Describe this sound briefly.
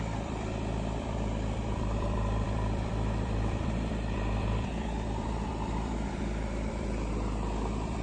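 Diesel engines of a JCB 3DX backhoe loader and a Massey Ferguson tractor running steadily.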